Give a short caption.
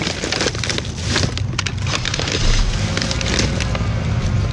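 Hands rummaging through a plastic garbage bag full of trash: plastic crinkling and rustling with irregular sharp clicks and clinks as packaging and cans are shifted about.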